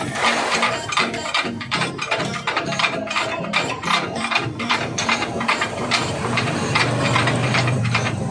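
Ratchet wrench clicking rapidly and unevenly as bolts on a van's front suspension are turned by hand.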